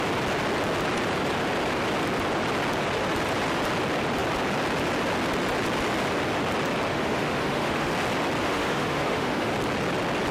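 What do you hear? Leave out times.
Microlight trike's engine and propeller running steadily in flight, very loud and unchanging, with air rushing over the microphone from the open cockpit.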